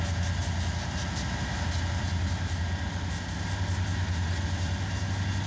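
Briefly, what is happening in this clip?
Loaded coal hopper cars rolling slowly past: a steady low rumble of steel wheels on rail with faint clicking from the rail joints.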